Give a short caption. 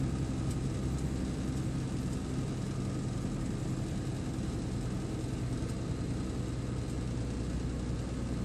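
A vehicle's engine pulling steadily uphill, with steady road noise.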